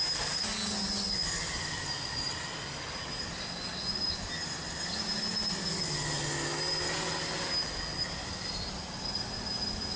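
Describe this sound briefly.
Home-built tricopter's brushless motors (2216 900kv, 8x4.5 carbon-fibre props) buzzing in flight.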